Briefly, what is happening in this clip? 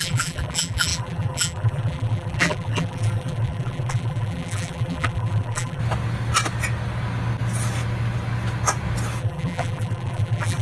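Metal fork clicking and scraping against a stainless steel pot while a shredded chicken filling is stirred, in scattered irregular clinks over a steady low hum.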